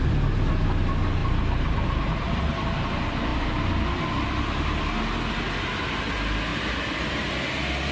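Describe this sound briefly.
Toyota Hilux 3.0 D-4D four-cylinder turbodiesel running on a chassis dynamometer in diesel-CNG dual-fuel mode, revving up from low revs to about 3000 rpm and held there.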